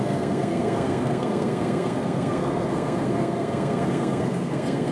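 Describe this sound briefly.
Steady cabin noise of an Embraer E-175 in its climb after takeoff: the rush of its two GE CF34 turbofan engines and the airflow, heard from a window seat over the wing. Two faint steady whining tones fade in and out over the noise.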